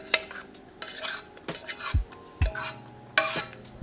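Metal spoon scraping and clinking against a saucepan and a ceramic bowl as soft cooked oatmeal is scooped out and dropped into the bowl, with a few dull knocks near the middle and end.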